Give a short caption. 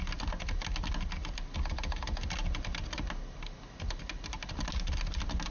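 Fast, steady typing on a custom KBD75 mechanical keyboard with Gateron Clear linear switches, PBT keycaps and a bent steel case: a dense stream of keystroke clacks with a few brief pauses between bursts.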